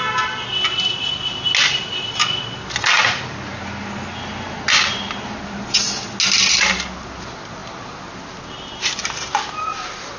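Dishes and utensils clinking and clattering, as when food is served onto a plate: sharp knocks every second or two, the first ringing briefly, and a short run of clatter a little past the middle.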